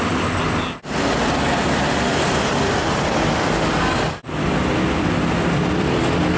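Steady street traffic and engine noise with a low hum. It cuts out sharply for an instant twice, about a second in and again just under four and a half seconds in.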